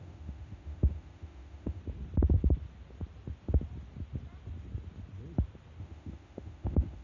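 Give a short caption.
Irregular low thumps and rumble on the microphone, with a few short clicks.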